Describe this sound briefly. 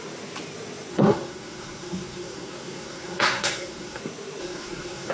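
A spatula knocking against the mixing bowls as sponge batter is scooped out and dropped into a glass pudding bowl.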